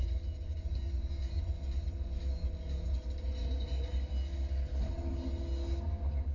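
Diesel engine of an 8-tonne Hyundai midi excavator running under load as it digs, heard from inside the cab: a steady deep rumble with a constant hum of tones above it.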